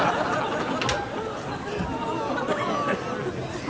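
Low murmur of studio audience chatter settling after laughter, with a single sharp click about a second in.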